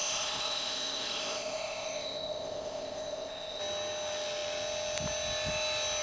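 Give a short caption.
Radio-controlled model helicopter flying a circuit: a steady high motor whine over the whir of the rotor blades, the pitch sagging slightly and recovering as it manoeuvres.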